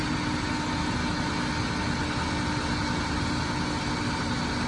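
Ford F450's Power Stroke diesel engine running steadily with the PTO engaged, driving the boom hydraulics while the ETI main boom is lowered. A constant tone sits over the engine's even hum, with no change in speed.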